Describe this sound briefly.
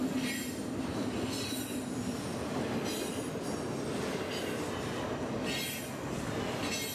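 Container freight train rolling past at a grade crossing.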